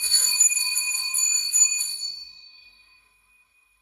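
Altar bell shaken rapidly, about five strikes a second, for some two seconds, then left ringing and fading away. It is rung at the elevation of the chalice during the consecration at Mass.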